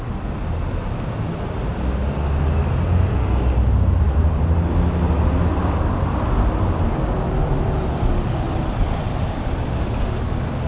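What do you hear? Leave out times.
Street traffic: a motor vehicle passes.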